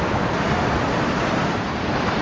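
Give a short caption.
Steady rush of whitewater pouring over a river ledge rapid.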